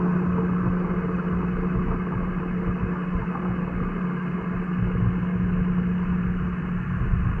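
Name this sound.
hum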